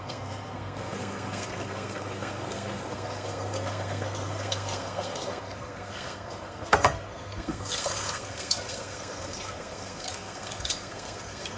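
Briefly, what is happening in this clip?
Water sloshing and dripping as boiled eggs in a small pot of cooling water are handled at the sink.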